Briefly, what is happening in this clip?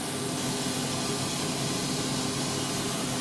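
A cobbler's shoe finishing machine runs steadily with a motor hum and the hiss of spinning brushes and a buffing wheel against the edge of a new leather sole, dipping briefly a few times.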